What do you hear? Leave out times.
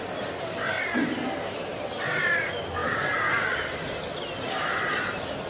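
Crows cawing: about eight harsh, rasping caws at irregular intervals over a faint steady background, from a town-square daytime ambience recording.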